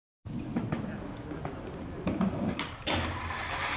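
Skateboard on concrete at the top of a stair set, with a low rolling rumble and several sharp clacks of the board. It begins after half a second of silence.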